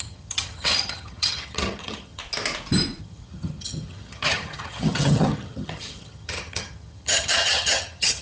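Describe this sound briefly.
Compressed-air blow gun blowing the chips out of a freshly tapped deep head-bolt hole in an aluminum engine block: a run of short spurts of air.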